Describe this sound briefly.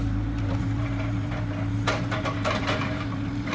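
Diesel engine of a knuckleboom log loader running steadily while it loads pine pulpwood logs onto a log trailer.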